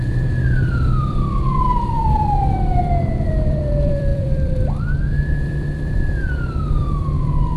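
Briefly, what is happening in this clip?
Emergency siren wailing in a slow repeating cycle.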